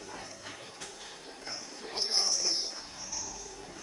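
Birds chirping in short, high, arching calls, loudest a little past the middle.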